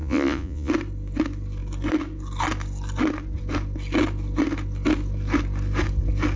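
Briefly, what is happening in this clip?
Freezer frost being bitten and chewed close to the microphone.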